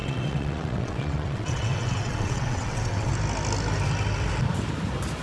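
Street traffic: a heavy vehicle's engine rumbling steadily, with a hiss from about one and a half seconds in that lasts about three seconds.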